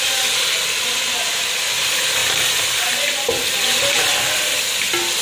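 Mutton pieces frying in oil and spice masala in an aluminium pot, a steady sizzle while a wooden spatula stirs and scrapes through them, with a few sharp knocks of the spatula against the pot, the loudest about halfway through. This is the browning of the meat in masala before the water is added.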